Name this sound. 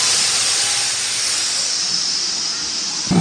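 steam locomotive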